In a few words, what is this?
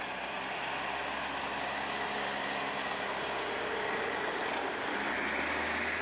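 car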